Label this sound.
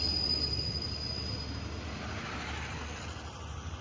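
passenger train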